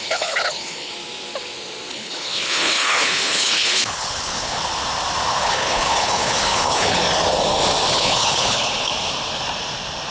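Cars passing on a rain-soaked road, their tyres hissing through the water. One swells and fades at the start and another about two and a half seconds in. The sound then cuts abruptly to a steadier rush with low wind rumble on the microphone, which swells again around seven and a half seconds in.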